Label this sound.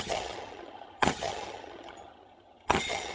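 rifle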